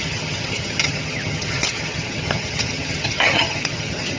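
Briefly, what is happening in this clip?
Stuffed radish paratha sizzling in oil in a non-stick frying pan, with a spatula scraping, pressing and tapping on it at irregular intervals.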